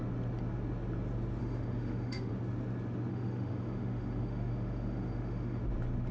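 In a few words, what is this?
glass cup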